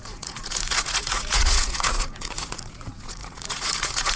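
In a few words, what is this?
foil wrapper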